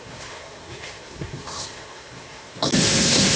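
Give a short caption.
Pork cubes sizzling hard in olive oil in a stainless-steel pot over high heat, stirred with a silicone spatula, as the juice the meat releases boils off and the meat starts to brown.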